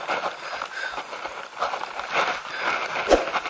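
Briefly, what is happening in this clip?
Bicycle rolling down a paved road: wind rushing over the handlebar camera's microphone, with the bike rattling and clicking over the surface.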